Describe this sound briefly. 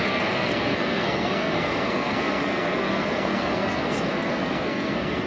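Jet engines of a Boeing 787 running as it is pushed back by a tug: a steady jet roar with a high whine.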